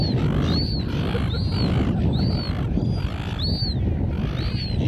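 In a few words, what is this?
gull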